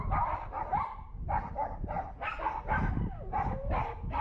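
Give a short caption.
Dogs barking hard at another dog, the hostile barking of dogs confronting a neighbour's dog they dislike.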